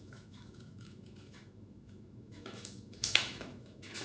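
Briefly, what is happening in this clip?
Scissors snipping through stiff paper: scattered small snips and rustles of the sheet.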